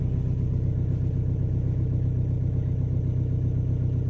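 Hyundai car's engine idling steadily, heard from inside the cabin after about ten minutes of warming up.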